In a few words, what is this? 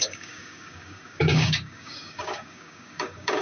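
pouring water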